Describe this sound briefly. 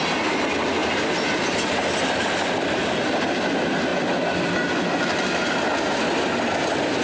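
Freight cars of a long mixed freight train rolling past at steady speed: the continuous rumble of steel wheels on rail, with clickety-clack over the rail joints.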